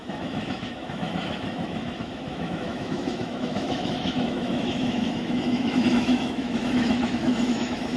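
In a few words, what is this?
goods train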